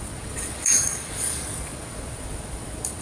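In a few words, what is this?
screwdriver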